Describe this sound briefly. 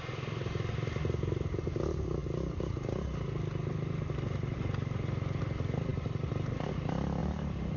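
Dirt bike engine running as the bike is ridden along a trail, its pitch rising and falling with the throttle, with a few sharp knocks.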